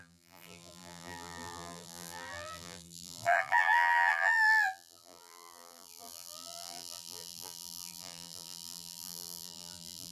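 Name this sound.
rooster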